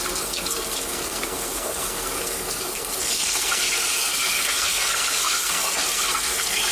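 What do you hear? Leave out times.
Batter-coated, chicken-stuffed potato pieces deep-frying in hot oil over a low flame.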